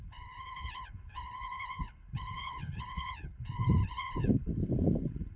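Mouth-blown predator call, its tone shaped with a cupped hand, sounding as a string of about six short, high, wavering cries in quick succession that stop about four and a half seconds in: a prey-distress call used to bring in foxes and jackals. A low rumble sits underneath.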